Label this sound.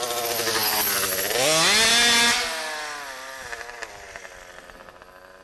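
RC car engine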